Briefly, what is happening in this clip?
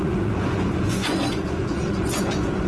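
Excavator's diesel engine running steadily under load as it works its way onto a low-bed trailer, with a few sharp knocks scattered through.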